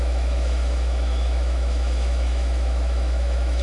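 Steady low-pitched hum with a faint hiss behind it, unchanging throughout.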